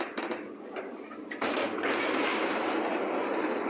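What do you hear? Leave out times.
Berlin U-Bahn HK-type train heard from on board.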